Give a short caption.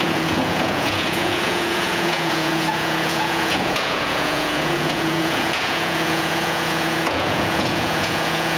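Refuse truck's hydraulic system running under the rear bin lifter, a steady mechanical hum that dips in pitch several times as the load changes, with occasional metallic knocks from the lifter and bin.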